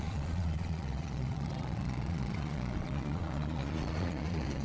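Street traffic: car and motorbike engines passing on a busy road, heard as a steady low rumble.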